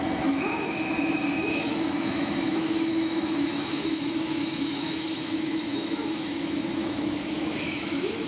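A freight train rolls past on a far track while a 415-series electric train stands at the platform, giving a steady rail hum with a held tone that briefly slides up every second or so.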